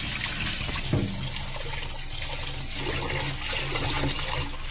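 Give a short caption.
Tap water pouring into a metal pot of basmati rice while a hand swishes and rubs the grains through the water to wash them, with splashing and sloshing.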